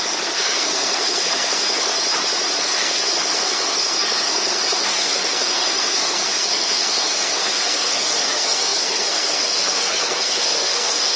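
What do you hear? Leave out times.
Motorised ice-crushing machine running steadily with a loud mechanical noise and a high steady whine, grinding a block of ice into crushed ice.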